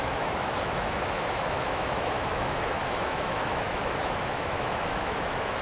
Jūrmala, Latvia, at Janis Rainis pine trees
Favourite resting place of Latvian poet Janis Rainis to which he devoted a poem "Broken pine trees"